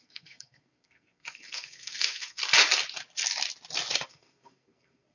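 Foil wrapper of an Upper Deck hockey card pack crinkling and tearing as it is ripped open by hand, in a run of crinkly bursts from about one and a half seconds in until just past four seconds.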